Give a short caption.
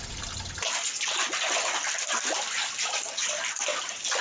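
Shallow stream water running and splashing.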